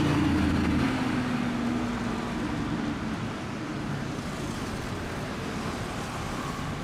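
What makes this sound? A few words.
sports car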